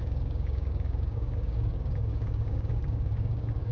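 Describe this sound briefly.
Engine of an early antique touring car running steadily as the car drives slowly, an even low rumble with no pauses.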